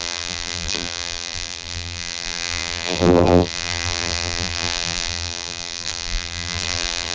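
Skis hissing and scraping over snow while skiing downhill, with a couple of sharp clicks and a short, loud rush of noise about three and a half seconds in.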